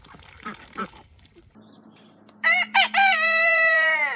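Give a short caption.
Chickens and ducks foraging, a patter of short soft clucks and calls.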